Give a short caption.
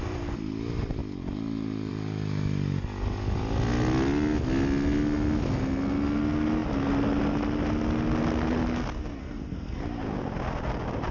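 Honda CRF450R supermoto's single-cylinder four-stroke engine, recorded on board, being ridden hard around a paved track: the pitch climbs under throttle, drops sharply at each gear change or when the throttle shuts for a corner, and climbs again, over and over.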